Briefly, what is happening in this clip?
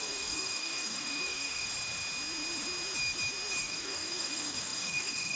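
Dremel rotary tool on a flex shaft spinning a tiny 1/8-inch diamond flame burr against wood, carving fine detail.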